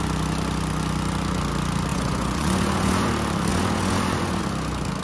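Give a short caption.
Small single-cylinder lawn mower engine running steadily, its speed rising and falling a few times.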